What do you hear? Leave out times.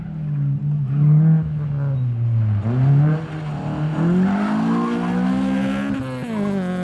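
Rally cars, Mitsubishi Lancer Evolutions among them, driven hard around a tight tarmac course: engine pitch climbs and drops again and again as they accelerate and lift for corners, with tyre squeal and skidding.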